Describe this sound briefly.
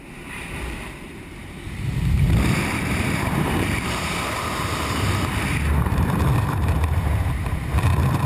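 Wind blasting across a helmet camera's microphone during a skydive.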